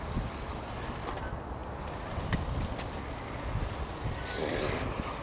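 Electric motors and gears of a 1:10 scale motor-on-axle RC rock crawler whirring as it drives over dirt, under a steady hiss of wind on the microphone, with a few faint ticks.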